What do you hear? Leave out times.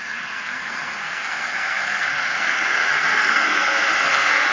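A train passing by.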